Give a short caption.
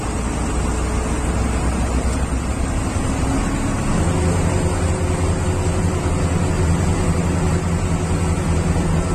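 Bus engine running steadily as the bus climbs a winding hill road.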